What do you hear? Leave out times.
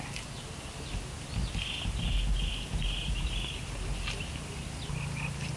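Wet mud being pressed and patted by hand onto a stick frame: soft, irregular low pats and squelches.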